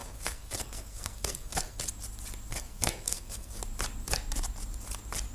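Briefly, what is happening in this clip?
A deck of cards being shuffled by hand.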